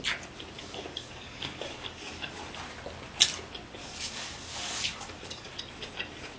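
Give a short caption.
Chewing a mouthful of sauce-coated seafood.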